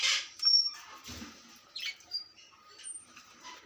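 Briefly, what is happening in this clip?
Rose-ringed (Indian ringneck) parakeets at a plate of chopped vegetables.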